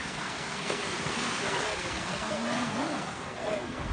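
Beach ambience: gentle surf washing on the shore, with distant voices of people in the water.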